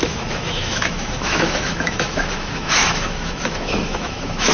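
Cardboard flash-gun box being handled and opened: soft rustles and light taps, with a short swish about three seconds in and a louder sliding scrape near the end.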